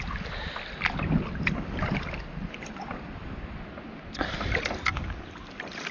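Water splashing and dripping around kayak hulls and paddles, with a louder splash at the start and another about four and a half seconds in, over a low rumble of wind on the microphone.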